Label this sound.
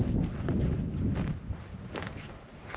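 footsteps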